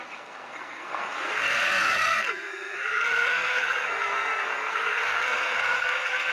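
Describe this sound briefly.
FPV quadcopter's electric motors and propellers whining, the pitch rising and falling with the throttle, as heard from the onboard camera.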